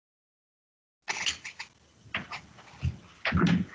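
A few faint, scattered clicks and small knocks of desk and computer handling, with a short low sound among the last of them.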